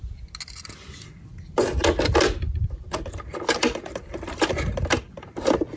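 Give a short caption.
Die-cast toy cars and a plastic toy car-carrier truck case being handled, a run of small clicks, taps and rattles of metal and hard plastic.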